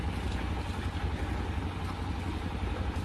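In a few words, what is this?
concrete mixer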